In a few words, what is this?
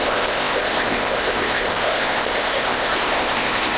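stream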